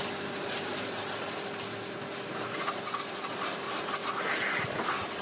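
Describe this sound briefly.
A motor-driven workshop machine running steadily with a constant humming tone.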